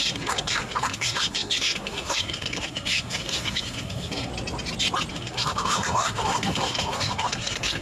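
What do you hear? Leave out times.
Little egret chicks calling in the nest: a rapid clicking chatter throughout.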